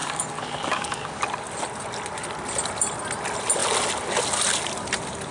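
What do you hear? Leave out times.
A hooked carp thrashing and splashing at the water's surface as it is scooped into a landing net.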